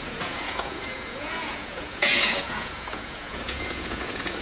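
A perforated steel ladle stirs salt into thick fish-biryani masala in a large metal pot, with the masala sizzling steadily underneath. About two seconds in there is one sudden loud scrape of the ladle against the pot, followed by lighter scraping ticks.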